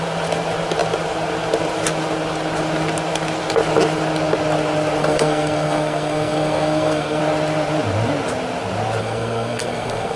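Light plastic clicks and taps from handling an HP Pavilion x360 laptop's case, the sharpest about five seconds in and another near the end, over a steady low hum that shifts pitch about seven and a half seconds in.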